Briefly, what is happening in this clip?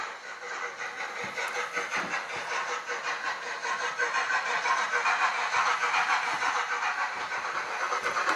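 Zimo sound decoder in a Hornby OO gauge model of the LNER A4 Bittern playing steam locomotive exhaust beats.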